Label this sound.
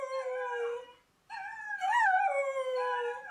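dog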